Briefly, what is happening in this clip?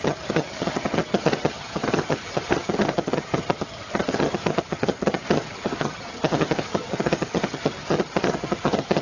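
Daytime fireworks barrage.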